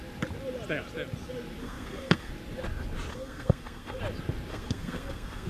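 Footballs being struck during goalkeeper drills: sharp thuds, the two clearest about two and three and a half seconds in, with lighter knocks between, over faint distant voices.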